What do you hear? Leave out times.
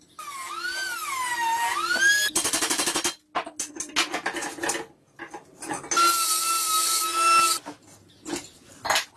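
Workshop sounds of a rusty cast-iron bench vise being taken apart and cleaned.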